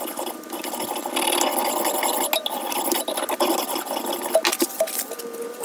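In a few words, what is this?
hand sanding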